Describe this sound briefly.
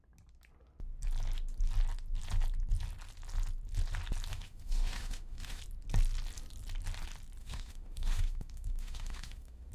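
A spoon stirring and pressing rice with sauced boneless chicken and mayonnaise on a steel plate. Close microphones pick it up as a loud, wet, crackling mash in uneven strokes.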